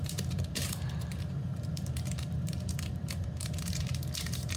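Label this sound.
foil wrapper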